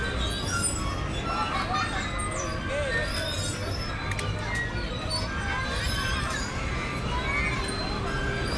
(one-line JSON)
{"title": "Plaza Simon Bolivar, Valparaíso, Chile - playground swings", "date": "2015-11-28 19:15:00", "description": "Plaza Simon Bolivar, Valparaíso, Chile, on a Saturday spring evening, kids enjoying the squeaking swings on this square, which is surrounded by heavy traffic.\n(SD702, DPA4060)", "latitude": "-33.05", "longitude": "-71.62", "altitude": "16", "timezone": "America/Santiago"}